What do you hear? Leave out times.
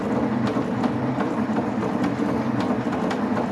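HP 7550A pen plotter drawing its demo plot: its servo motors whir as the pen carriage and the paper move, with small clicks.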